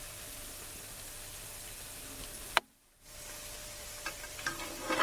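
Dosa frying in a hot non-stick pan, a steady sizzle. A sharp click about two and a half seconds in is followed by a brief drop-out, then the sizzle returns with a few light knocks near the end.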